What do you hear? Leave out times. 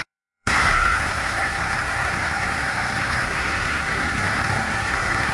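Tenryū Hamanako Railway TH2100-series diesel railcar idling steadily on a turntable while it is turned.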